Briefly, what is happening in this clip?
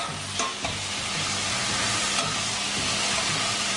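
Green papaya and mushrooms sizzling in hot oil in a stainless steel pot while a spatula stirs them.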